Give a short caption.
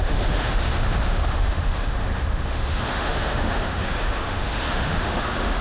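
A steady rushing noise like surf or wind, swelling gently.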